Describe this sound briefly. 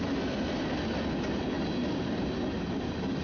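Freight cars of a long mixed freight train rolling past at close range: a steady rumble of steel wheels on rail, with a run of rapid wheel clicks over the rail joints.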